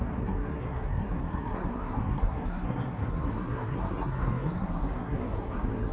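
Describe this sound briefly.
Steady city street ambience, mostly a low rumble of passing traffic.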